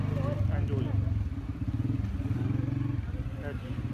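A small engine running steadily close by, a low, evenly pulsing drone.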